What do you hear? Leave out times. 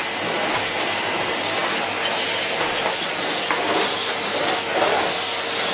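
Numatic Henry Turbo HVT160 vacuum cleaner running steadily as its floor tool is pushed over carpet: a steady rushing hiss over a low hum.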